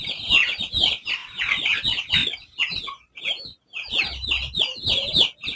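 A pen of young Aseel chicks, about a month to six weeks old, peeping together in many short, high, falling chirps that overlap one another, with a brief lull about three seconds in.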